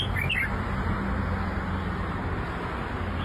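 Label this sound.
bulbul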